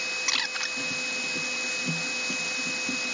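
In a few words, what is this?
background hiss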